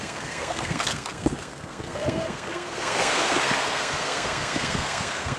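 Surf washing on a rocky shore with wind buffeting the microphone; the wash swells about two and a half seconds in. A few soft clicks and two brief chirps come just before the swell.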